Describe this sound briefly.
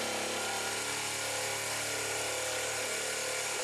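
Cordless reciprocating saw cutting through a PVC drain pipe.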